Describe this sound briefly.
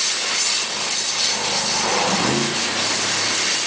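Empty open-top coal cars of a long freight train rolling through a curve: a steady hiss and grind of steel wheels on the rails, with flanges rubbing and squealing.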